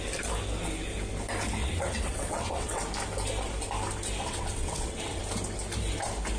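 A yellow Labrador chewing and eating something on the floor: faint, irregular clicks of its jaws and teeth.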